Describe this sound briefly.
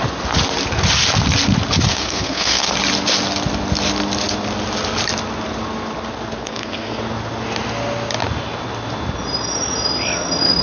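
Steady high-pitched insect drone in the trees.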